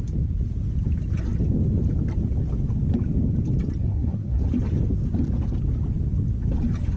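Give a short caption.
Steady low rumble of wind on the microphone and water moving around a small boat at sea, with scattered faint clicks.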